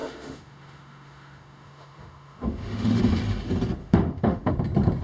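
A long wooden board sliding and scraping across a boat's plank deck, starting about two and a half seconds in, with several sharp knocks as it bumps along.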